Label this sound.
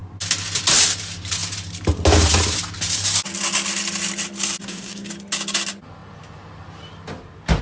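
aluminium foil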